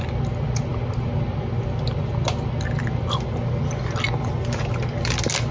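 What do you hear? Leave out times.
Close mouth sounds of a person chewing soft Fruit Stripe gummy candy: scattered wet clicks over a steady low hum.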